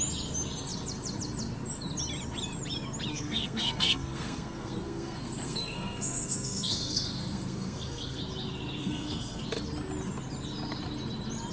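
Birds chirping and twittering, with many short high calls and quick trills, over a low steady hum.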